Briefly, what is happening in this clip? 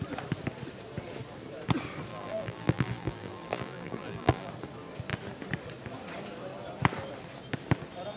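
Footnet ball being kicked and bouncing on a clay court, giving sharp thuds at irregular intervals, with a murmur of voices underneath.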